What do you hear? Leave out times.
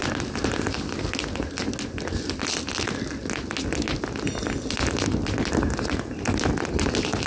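Burning leopard-print ballet flats crackling and popping in a small open fire, a dense, irregular run of small snaps throughout.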